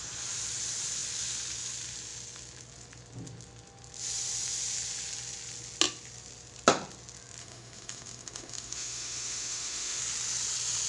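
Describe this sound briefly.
Palappam batter sizzling in a hot appam pan (appachatti) on a gas flame.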